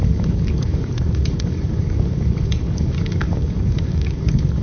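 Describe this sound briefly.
Wood fire burning in a fireplace, crackling with irregular sharp pops over a steady low rumble.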